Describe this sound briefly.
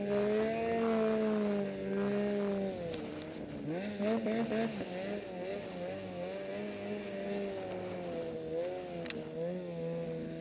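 Snowmobile engine running under way, its pitch rising and falling again and again as the throttle is opened and eased.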